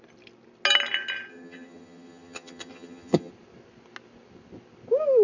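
A small plastic bottle with a half-inserted cork being handled: a short clinking rattle about half a second in, a few sharp clicks and a knock, then a short falling squeal near the end.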